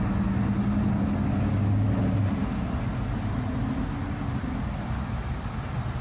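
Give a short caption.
Motor vehicle engines running nearby: a low steady hum throughout.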